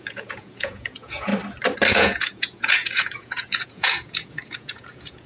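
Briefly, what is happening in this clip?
Irregular small plastic clicks and taps from a toy train engine being handled and taken apart with a screwdriver.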